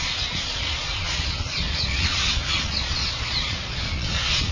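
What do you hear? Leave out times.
A huge flock of rose-ringed parakeets calling all at once: a dense, unbroken chorus of shrill screeches.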